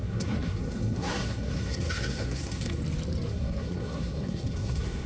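Oil sizzling in a cast-iron pan as a crispy shellfish omelette (hoy tod) fries, with a louder surge of sizzling about one and a half seconds in, over a steady low hum.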